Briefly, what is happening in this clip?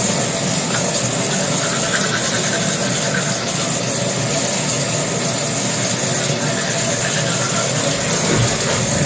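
Water running steadily from a bathroom tap.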